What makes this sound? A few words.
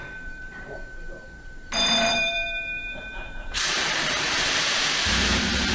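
air brake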